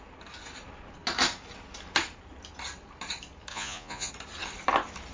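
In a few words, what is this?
cutlery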